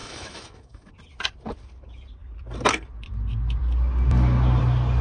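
A few sharp clicks and taps as gloved hands work on the wiring inside an air-conditioner outdoor unit, then a low rumble with a steady hum swells up from about three seconds in and becomes the loudest sound.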